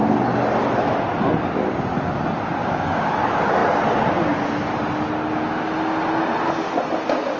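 Steady city street traffic: cars and a pickup truck driving past, with engine and tyre noise on the road.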